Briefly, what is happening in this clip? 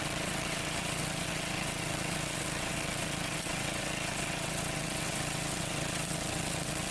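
A motor drones steadily.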